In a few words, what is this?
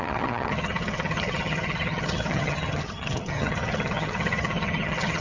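tractor engine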